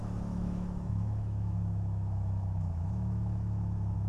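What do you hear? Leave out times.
2006 Ducati Monster 620's air-cooled L-twin engine running at road speed under the rider, its note rising and falling several times as the throttle opens and closes.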